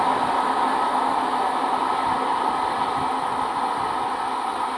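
Electric multiple unit (EMU) local train running along a curve: a steady rumble of wheels on rail with a steady hum.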